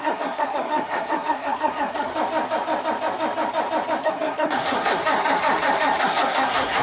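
Case IH Magnum 305 tractor's diesel engine being cranked over by its starter, an even chugging of about four beats a second, without catching; it cuts off suddenly near the end. The tractor won't start.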